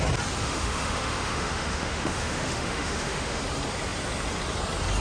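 Steady low rumble of a car driving on a road, engine and tyre noise heard from inside the cabin.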